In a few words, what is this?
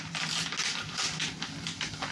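plastic packaging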